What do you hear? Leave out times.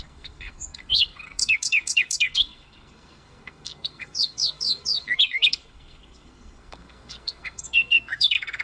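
Thrush nightingale singing.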